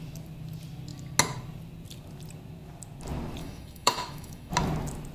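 Metal ladle spreading chicken mince over lasagna in a glass baking dish: soft squelching scrapes, with three sharp clinks of the ladle against the glass, one about a second in and two near the end, over a steady low hum.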